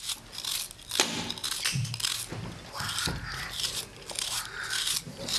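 Kitchen knife cutting through a raw onion held in the hand: a quick, irregular series of crisp crunching cuts.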